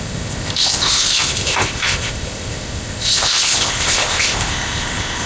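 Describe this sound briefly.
Tarot cards being slid off a deck and laid one at a time onto a face-up pile.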